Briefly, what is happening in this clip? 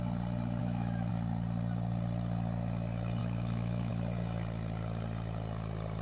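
Mahindra tractor's diesel engine running steadily under load as it hauls a sand-loaded trolley through deep mud.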